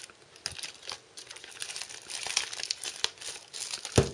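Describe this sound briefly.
Cellophane shrink-wrap crinkling and tearing as it is peeled off a plastic Blu-ray case, in many quick, irregular crackles.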